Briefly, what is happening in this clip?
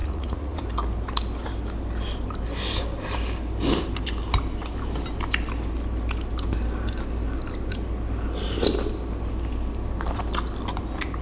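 Close-miked chewing and biting of spicy bakso meatballs and tapioca balls, wet mouth sounds with an occasional crunch. Short light clicks of a wooden spoon and fork against the bowl.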